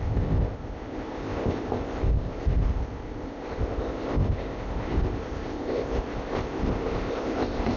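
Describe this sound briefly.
Passenger express train running at speed, its wheels clattering and rumbling over the rails with irregular clacks and knocks, as the train crosses the Farakka Barrage bridge.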